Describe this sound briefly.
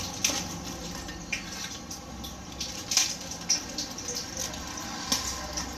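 Dry rusks being broken into pieces by hand: faint, irregular crisp snaps and crackles, with small knocks as pieces drop into a stainless steel mixer jar.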